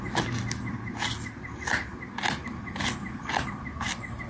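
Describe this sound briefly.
Small knife slicing an onion over a plastic plate.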